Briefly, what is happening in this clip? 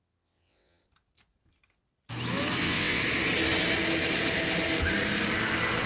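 Upright vacuum cleaner running over a shag rug and carpet.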